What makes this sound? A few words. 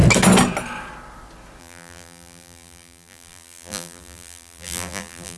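loft hatch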